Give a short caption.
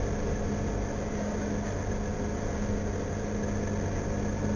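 Mercedes-Benz Citaro Facelift city bus engine idling steadily while the bus stands still.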